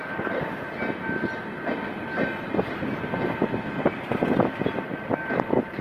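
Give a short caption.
A GM G22W diesel-electric locomotive pulls a passenger train away from a standstill.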